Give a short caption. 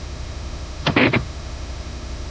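Clicks of a rotary channel-selector knob on an old television set being turned through its detents.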